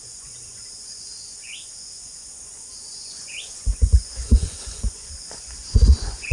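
Steady high buzzing of crickets and other insects, with a few short chirps. From about halfway on, low bumps and rustles of handling close to the microphone.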